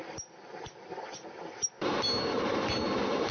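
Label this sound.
hammer on anvil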